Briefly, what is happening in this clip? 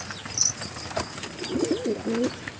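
Gola domestic pigeons cooing.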